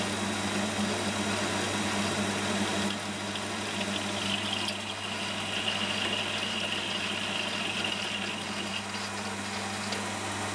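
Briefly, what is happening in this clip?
Milling attachment spindle running on a Myford ML7 lathe, with an end mill cutting a keyway slot in a steel shaft: a steady motor hum with cutting noise.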